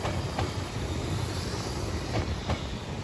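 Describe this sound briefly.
Hanshin 5001-series electric train approaching and running past, its wheels clacking over rail joints in a row of sharp clicks.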